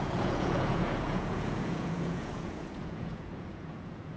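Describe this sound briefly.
A road vehicle passing.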